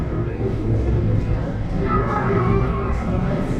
place revisited after 10 years, in order to change an amount of collected coins. Among others, kids come here to change their savings, also homeless people, bottle collectors etc.
(Sony PCM D50, Primo EM 172)